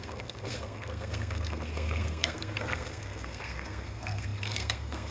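Biryani rice being stirred slowly with a long spatula in an aluminium pressure-cooker pot: soft scraping with a few light knocks against the pot. Under it are a faint sizzle and a low steady hum.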